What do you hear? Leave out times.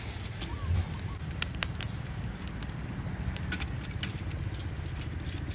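Charcoal grill crackling under rotisserie baskets of chicken: scattered sharp pops and clicks from the embers over a light hiss, above a steady low rumble.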